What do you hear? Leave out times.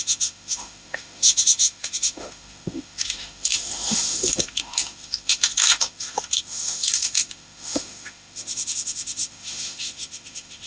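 Felt-tip marker strokes on paper in quick short runs.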